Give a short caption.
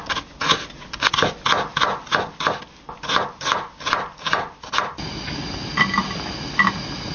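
Chef's knife dicing tomato on a wooden cutting board.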